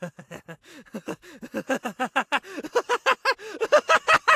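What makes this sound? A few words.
human voice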